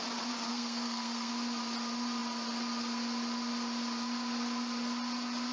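Waring Xtreme MX-series 3.5-horsepower commercial blender running on high, blending a jar packed with ice, rum and strawberry daiquiri mix into a thick frozen drink. A loud, steady motor whine holds one even pitch, settling in just after the start.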